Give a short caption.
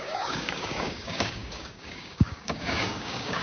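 Rustling and shuffling of hay in a livestock pen.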